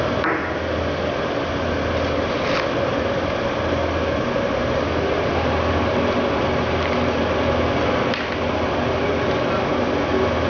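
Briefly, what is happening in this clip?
A steady background hiss and hum, with four light clicks as the small metal and plastic parts of an e-cigarette (battery, clearomizer, mouthpiece) are handled and set down on the table.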